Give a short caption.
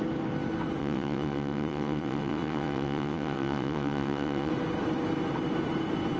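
Cabin noise inside a Boeing 737-800 on descent: the steady hum of its CFM56-7B turbofan engines, with several held tones over a constant rush of air.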